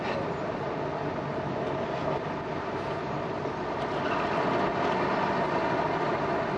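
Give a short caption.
Boat engines running steadily.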